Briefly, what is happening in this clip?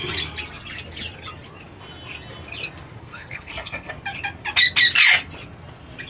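Ringneck parakeets calling in sharp, loud screeches in short bursts.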